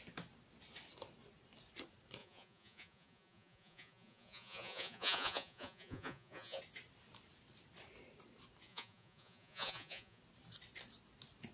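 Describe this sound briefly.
Scissors snipping card paper and paper being handled: scattered small snips, rustles and taps.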